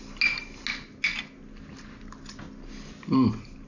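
A metal fork clicks against a ceramic plate three times in the first second and a half while picking up food. About three and a half seconds in comes a short voiced hum from the eater, the loudest sound.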